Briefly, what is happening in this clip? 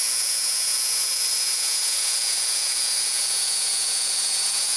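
Corded circular saw with a 40-tooth blade cutting a partial-depth kerf along a wooden deck board, running with a loud, steady whine.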